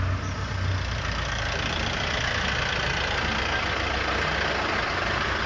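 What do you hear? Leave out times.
Safari jeep engine running steadily as it drives along a dirt track, heard from on board.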